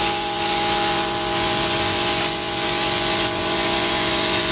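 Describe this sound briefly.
Compressed-air spray gun hissing steadily as varnish is sprayed onto wooden tabletops. A steady hum of several tones lies underneath and shifts in pitch a few times.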